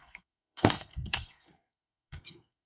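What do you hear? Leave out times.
A person coughing and clearing their throat in a string of short bursts.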